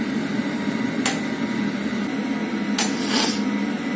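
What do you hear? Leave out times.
KIPI pellet burner's fan blowing steadily during its self-cleaning cycle, purging unburnt pellets from the burner.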